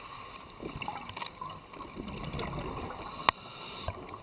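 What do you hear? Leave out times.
Scuba regulator breathing heard underwater.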